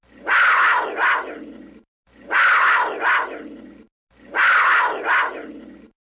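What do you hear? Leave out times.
Panther growl.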